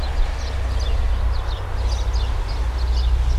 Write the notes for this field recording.
Nature is rare in Malta, trees too. The land is used and utilized almost everywhere. While travelling with the bus, I've looked into that valley called Victoria Garden, from above, and I was curious about what to hear... (SD702, DPA4060)